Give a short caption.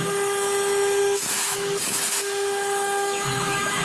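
CNC router's air-cooled spindle whining at a steady pitch, with about eleven short hissing bursts at uneven intervals as the bit cuts into the board.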